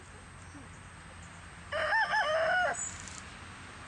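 A rooster crowing once, a loud call of about a second that rises, wavers twice and falls away at the end.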